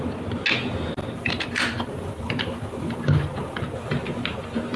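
Light clicks and knocks of plastic charger adapters and their cable being handled on a wooden desk as the charger is plugged into a power strip socket; three sharper clicks stand out among the small ones.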